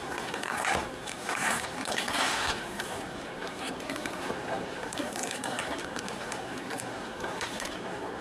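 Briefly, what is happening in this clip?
Room noise in a lecture room.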